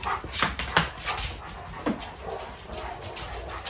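Dogs whimpering and vocalising as an adult dog and its puppies jostle around, with sharp knocks in the first second and a short falling whine about two seconds in.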